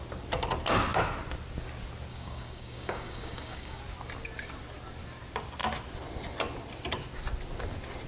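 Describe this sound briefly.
Light handling noises on the water heater's sheet-metal cover as a label strip is handled.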